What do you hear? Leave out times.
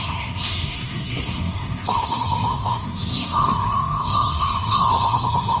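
Several birds chirping and calling without a break.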